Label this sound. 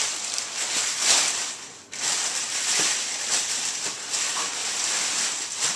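plastic wrap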